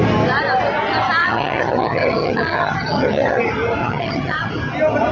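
A crowd of bystanders talking over one another: many overlapping voices with no single clear speaker.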